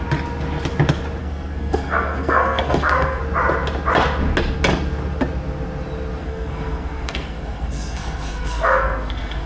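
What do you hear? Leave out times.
A few short whines from a small dog among scattered light clicks and taps.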